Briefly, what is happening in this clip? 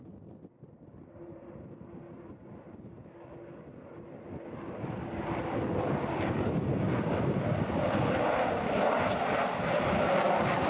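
Avro Vulcan's four Olympus jet engines at display power as the bomber banks and passes overhead.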